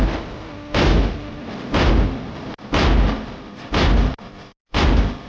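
Matam: heavy, evenly paced chest-beating strikes of a noha recording, about one beat a second, each a deep thump that dies away before the next, with a faint held tone between beats.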